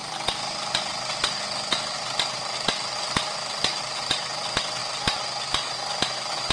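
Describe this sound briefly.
Fleischmann 1213 toy overtype steam engine running under steam, belt-driving a line shaft and toy workshop models.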